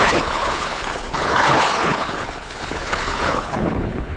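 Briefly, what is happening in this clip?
Skis hissing and scraping over the snow during a downhill run, the rush of noise swelling and fading with each turn, with wind rumbling on the microphone.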